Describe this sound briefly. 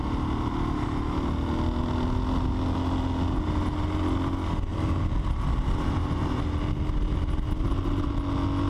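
Motorcycle engine running steadily on a muddy gravel road, its pitch dipping and rising slightly a few times, over a steady rush of wind and road noise.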